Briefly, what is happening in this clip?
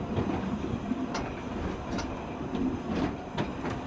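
Narrow-gauge railway train running along the Corris Railway's 2 ft 3 in gauge track: a steady rumble with irregular clicks and knocks of the wheels over the rail joints.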